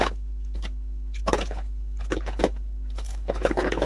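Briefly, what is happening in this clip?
Plastic bottles, tubes and spray cans of hair products handled and set down in a drawer: irregular clicks, knocks and short rustles, in quick runs with brief pauses.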